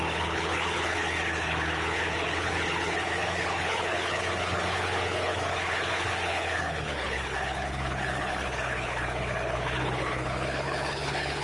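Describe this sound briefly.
Engine of an open-topped off-road 4x4 running steadily as it drives along a rough dirt track, heard from inside the open cab.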